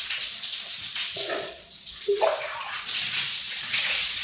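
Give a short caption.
Water splashing as it is poured from a plastic dipper over a bent head of hair, rinsing out hair dye.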